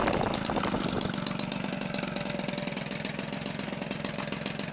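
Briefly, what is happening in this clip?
Homelite 25cc two-stroke engine, converted for RC airplanes, swinging a propeller on a test stand: it runs loud at high throttle.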